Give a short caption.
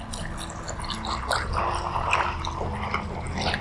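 Chicken broth poured from a carton in a steady stream into a large steel disc pan of rice and sofrito, splashing and dripping into the liquid already in the pan.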